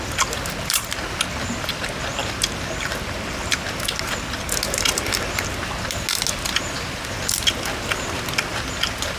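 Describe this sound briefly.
Grilled prawns being peeled by hand: irregular sharp crackles and snaps of the shells breaking, over a steady background hiss.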